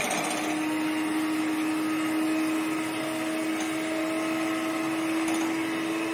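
iBell electric hand mixer running at a steady speed, its twin beaters whisking two raw eggs in a plastic bowl: an even motor whir with a constant hum.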